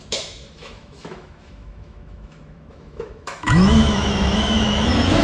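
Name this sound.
drone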